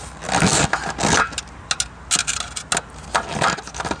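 Screwdriver tightening the screws of a metal cable clamp on a plastic solar panel junction box, clamping the DC cable down. It makes a string of irregular short clicks and scrapes as the tip works the screw heads.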